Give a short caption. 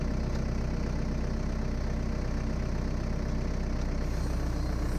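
Skid steer loader's engine running steadily, heard from inside its cab.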